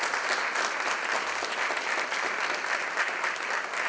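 Audience applauding: steady, dense clapping from a roomful of seated listeners at the close of a speech.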